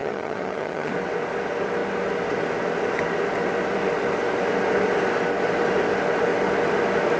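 Steady hum of running machinery with a steady mid-pitched tone, slowly growing louder, with a few faint light clicks.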